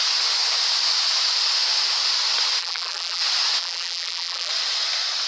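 A pileated woodpecker's bill striking a rotting log once, a sharp tap about two and a half seconds in, over a steady high hiss.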